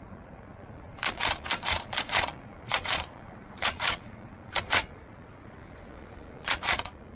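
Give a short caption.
1945 Hermes Baby portable typewriter being typed on: sharp type-bar strikes come irregularly, singly and in quick runs of a few keys.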